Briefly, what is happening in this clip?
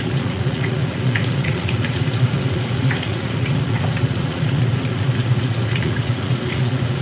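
Food frying in hot oil in a pan: a steady sizzle dotted with many small crackles and pops over a low steady hum.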